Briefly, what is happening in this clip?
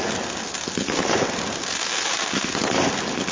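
Category 3 combination Roman candle firing shot after shot.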